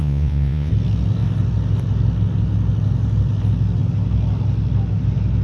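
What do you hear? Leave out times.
Inline skate wheels rolling over a concrete pier, a steady low rumble.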